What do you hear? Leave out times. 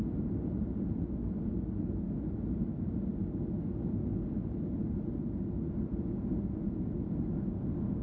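Boeing 737-700 touching down, heard from inside the cabin.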